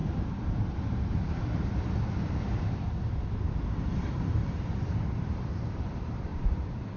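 Steady rumble of wind buffeting the microphone, with sea surf washing on the rocks underneath.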